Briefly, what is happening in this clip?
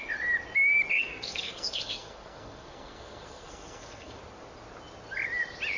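Songbirds singing: two long bouts of rapid, jumbled warbling notes.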